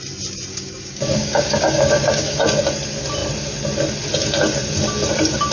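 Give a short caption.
Chopped onion sizzling in hot ghee in a clay handi, being fried until lightly pink, while a wooden spoon stirs it with scattered clicks and scrapes against the pot.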